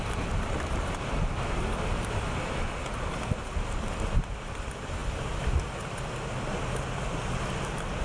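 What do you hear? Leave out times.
Steady hiss of heavy rain, with wet-road traffic on the highway bridge and a gusty wind rumble on the microphone.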